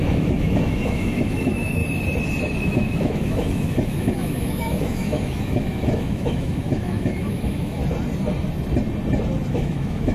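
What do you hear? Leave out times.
Passenger train approaching and passing close by. A low rumble builds.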